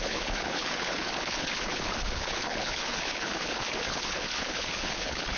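Well water gushing steadily from a pipe outlet and splashing down, a continuous rushing splash.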